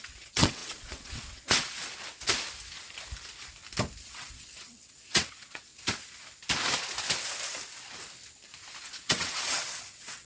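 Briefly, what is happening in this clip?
Machete (parang) slashing through brush and undergrowth.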